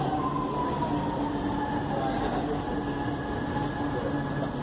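Electric metro train running alongside an underground platform, heard through the platform screen doors: a steady rumble and hum with a motor whine that falls in pitch as the train slows.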